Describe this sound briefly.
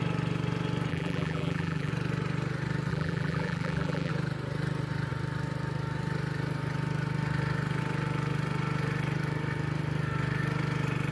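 1974 John Deere 140 garden tractor engine running steadily under load as the tractor pushes dirt with its front blade.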